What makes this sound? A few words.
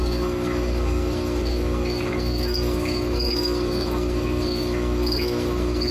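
hum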